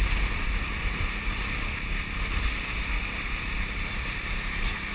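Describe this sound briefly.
Wind buffeting the microphone of a motorcycle on the move, over the steady drone of the motorcycle's engine.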